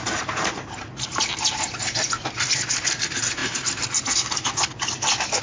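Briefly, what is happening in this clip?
Rigid closed-cell insulation foam being pried, rubbed and broken by hand off a hardened Rockite casting during demolding.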